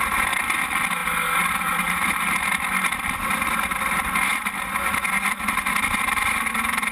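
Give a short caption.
Formula Speed 2.0 open-wheel race car's engine running, heard from the car's onboard camera with a heavy rush of wind and noise over the microphone; the engine note drifts gently up and down.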